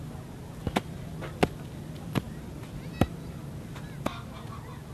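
About six sharp, irregular knocks of hard objects striking, over a steady low background hum.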